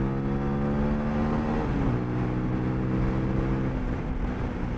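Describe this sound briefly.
Single-cylinder TVS motorcycle engine running while ridden. It holds steady revs in stretches.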